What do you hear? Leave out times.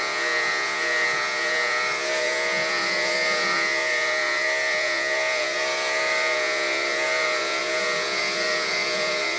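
Electric pet grooming clippers running with a steady buzz while shearing a dog's coat.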